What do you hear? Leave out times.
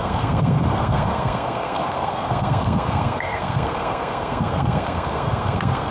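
Outdoor ambience.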